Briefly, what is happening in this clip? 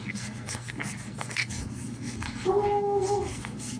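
French bulldog puppies playing on a hard floor: scuffling and clicking.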